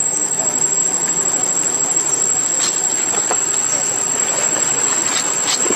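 Insects trilling in one steady, high, unbroken tone, with a few faint rustles and clicks, the sound of animals shifting on dry leaves.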